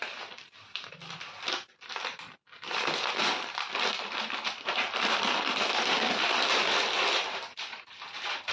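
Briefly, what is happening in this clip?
Plastic packaging crinkling and rustling as hands handle and open a plastic courier bag, in irregular stretches broken by short silent gaps.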